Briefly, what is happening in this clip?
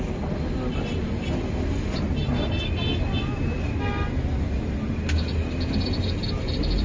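Interior noise of a moving intercity bus heard from the driver's cab: a steady low engine and road rumble, with scattered clicks and rattles and a few brief high-pitched tones.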